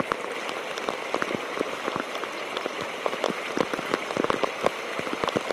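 Heavy rain pelting down, full of sharp drop hits striking close by.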